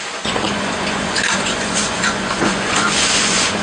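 A cat eating from a bowl: scattered small clicks and smacks of chewing, with teeth and tongue knocking against the dish.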